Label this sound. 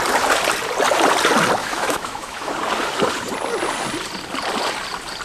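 wading water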